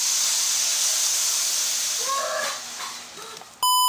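Steady hiss with a few brief pitched yelp-like sounds about two and a half seconds in. Near the end it cuts off abruptly into a loud, steady test-pattern beep.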